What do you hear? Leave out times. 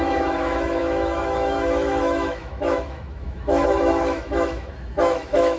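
Double-stack intermodal freight cars rolling past. After a cut, an approaching CSX diesel locomotive sounds its air horn.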